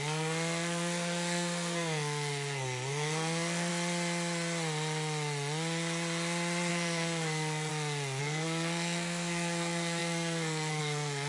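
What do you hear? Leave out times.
Farmertec G660 92cc two-stroke chainsaw at full throttle in a chainsaw mill, ripping a thick cherry slab lengthwise.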